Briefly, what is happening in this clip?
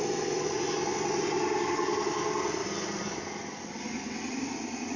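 Scale RC Scania truck's engine sound module playing a simulated diesel engine, the note rising and falling as the model drives.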